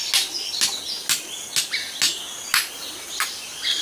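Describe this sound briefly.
Wild birds chirping and calling.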